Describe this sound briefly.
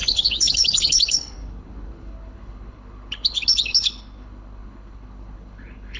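European goldfinches singing in three bursts of rapid, high twittering.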